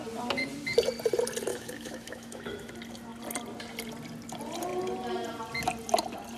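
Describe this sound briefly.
Hot water running from a dispenser spout in a thin steady stream into a stainless-rimmed insulated bottle, splashing and trickling as the bottle fills. A steady low hum runs underneath.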